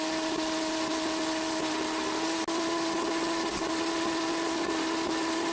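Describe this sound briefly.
Tesla-valve pulse jet engine running with a loud, steady buzz.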